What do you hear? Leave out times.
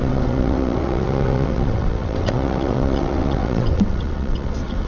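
A car being driven: steady engine and tyre rumble on the road.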